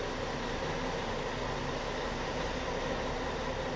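Steady background hum with a hiss, even and unchanging throughout.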